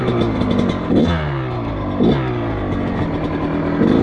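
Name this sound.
dirt bike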